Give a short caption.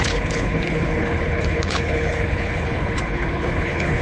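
Gondola lift station machinery running with a steady hum made of several constant tones, around the Leitner bullwheel and moving cabins. Short sharp clacks now and then from ski boots and skis on the metal floor grating.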